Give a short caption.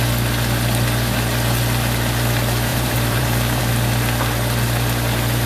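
Yardlong beans and pork belly sizzling steadily in a wok over a steady low hum.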